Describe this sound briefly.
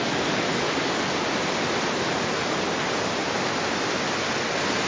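Ocean surf washing in steadily on the beach, an even hiss with no single wave standing out.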